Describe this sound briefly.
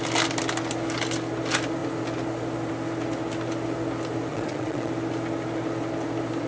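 A steady low hum throughout.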